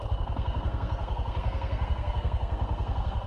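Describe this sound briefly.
Royal Enfield Himalayan's single-cylinder engine running steadily while being ridden, its firing pulses coming at an even rate.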